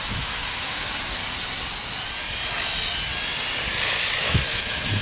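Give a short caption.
Radio-controlled Hurricane 500 model helicopter in flight.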